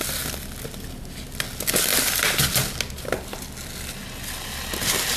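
Plastic packaging crinkling and rustling as it is handled, with a few sharp crackles about one and a half to two and a half seconds in.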